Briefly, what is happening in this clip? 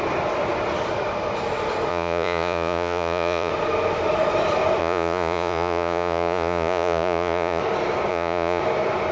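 Bakerloo line 1972 stock Tube train running through a tunnel, heard from inside the carriage: a steady, loud rolling roar with a droning hum.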